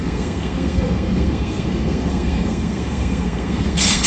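Steady low hum and rumble of room background noise, with no speech and no distinct events.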